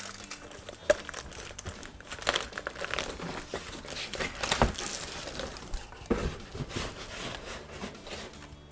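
Plastic film crinkling and rustling as a wrapped LED grow light panel is handled in its foam-lined cardboard box, with a few sharp knocks.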